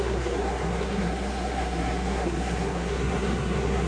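KYMRON ZX22D diesel mini excavator running steadily while working, a low engine drone with a constant higher-pitched hum over it.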